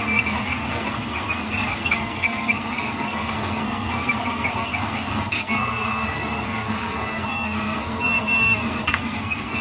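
Orion Delta 3D printer running a print: its stepper motors sing in short high tones that keep stepping in pitch as the delta arms move, over a steady fan hiss, with a few faint clicks.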